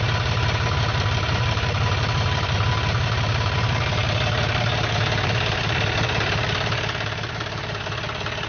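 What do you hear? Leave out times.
Diesel tractor engine chugging steadily at idle, with an even, fast knock.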